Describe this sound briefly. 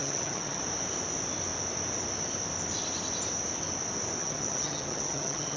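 A chorus of insects trilling in one steady, unbroken high note, with short chirps scattered above and below it, over a steady rushing hiss.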